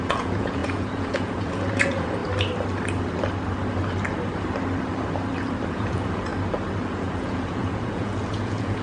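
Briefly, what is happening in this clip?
A person chewing a bite of fried chicken, with many small scattered mouth clicks and smacks, over a steady low hum.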